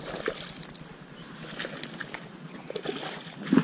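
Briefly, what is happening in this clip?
A RUNCL Grim 1 spinning reel being wound in while a hooked bass is played, with scattered clicks and light knocks of the rod and reel being handled.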